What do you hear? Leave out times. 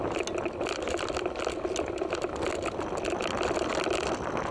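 Mountain bike riding over rough dirt and gravel singletrack, picked up by a camera mounted on the bike: a dense, irregular clatter of knocks and rattles as the bike and its knobby tyres go over stones and ruts, over a steady hiss of tyres and brush.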